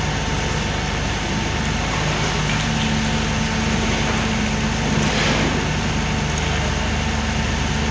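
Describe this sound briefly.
Diesel engine of a Doosan wheeled excavator running steadily at idle, a low even drone.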